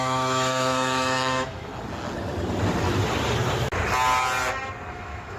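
Scania truck air horns sounding at a truck parade: one long steady blast that cuts off about one and a half seconds in, then a shorter blast about four and a half seconds in and a brief toot near the end. Passing truck engines rumble between the blasts.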